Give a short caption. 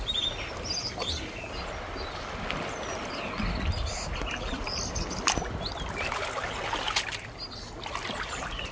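Calm sea water lapping and trickling against shoreline rocks.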